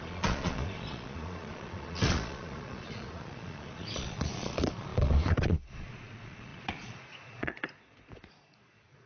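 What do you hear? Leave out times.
Knocks, thunks and clatter of kitchen handling.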